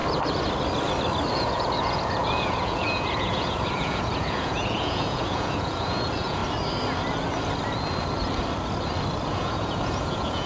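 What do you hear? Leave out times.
Outdoor dusk ambience of many birds chirping and singing, short calls overlapping throughout.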